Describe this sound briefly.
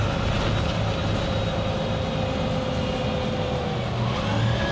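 MAN NL 263 city bus's D08 diesel engine idling with a steady low hum.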